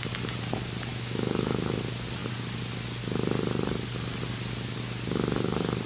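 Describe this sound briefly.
Flame point Siamese cat purring softly as it sucks its tail to soothe itself to sleep.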